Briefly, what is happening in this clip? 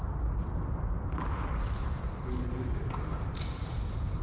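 Tennis rally.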